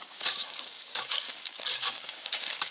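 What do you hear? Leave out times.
A metal digging tool scraping and crunching into soil and dry leaf litter at the mouth of a burrow, a string of sharp, irregular scrapes and knocks over a steady rustle.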